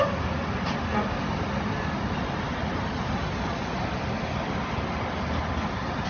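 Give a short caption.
City road traffic on wet streets: a steady rumble and tyre noise with short car-horn toots now and then.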